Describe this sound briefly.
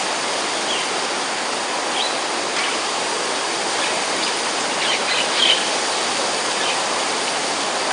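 Wild songbirds giving scattered short, high chirps and calls over a steady background hiss.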